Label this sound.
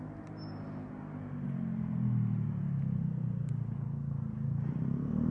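vehicle engine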